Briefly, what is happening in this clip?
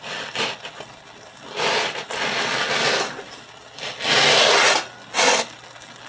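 A baked pizza being scraped and slid off a steel baking slab onto a metal pizza pan: several rough scraping noises.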